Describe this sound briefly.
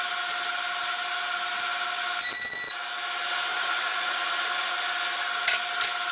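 Sheet aluminum pieces handled on a steel fixture table, giving occasional light clinks and clicks over a steady shop hum.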